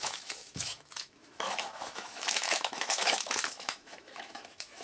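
Cardboard toy blind-box packaging being torn open by hand, with a few sharp clicks, then a long stretch of dense crinkling and tearing in the middle.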